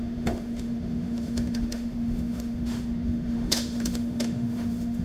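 Scattered light clicks and taps of hands handling plastic wiring connectors on an engine's injector harness, with one sharper click about three and a half seconds in, over a steady low hum.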